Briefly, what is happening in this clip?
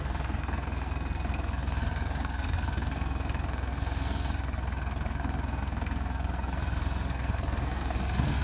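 Diesel tractor engine running steadily while the hydraulic tipping trailer raises its bed.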